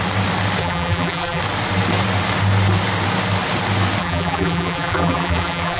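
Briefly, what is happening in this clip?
Beef liver and vegetables sizzling steadily in an aluminium wok while a metal spatula stir-fries them, scraping and knocking against the pan.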